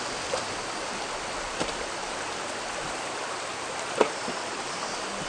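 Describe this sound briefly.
Shallow rocky stream flowing steadily.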